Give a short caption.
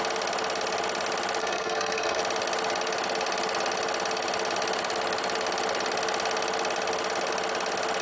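8mm film projector running steadily: a constant mechanical hum of its motor and film transport, unchanging throughout.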